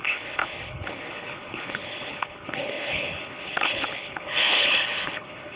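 Footsteps on a dry, stony downhill path, heard as a few scattered sharp scuffs and clicks, with a sniff close to the microphone about three-quarters of the way through.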